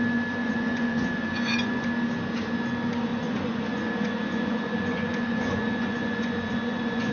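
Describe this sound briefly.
Steady hum of running workshop machinery, with a constant high whine over it and a couple of faint knocks.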